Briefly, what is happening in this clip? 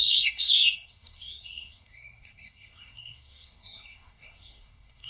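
Caged oriental magpie-robin (kacer) singing.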